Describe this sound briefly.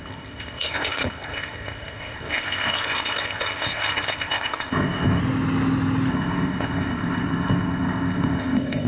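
A knife cutting a block of feta on a wooden board.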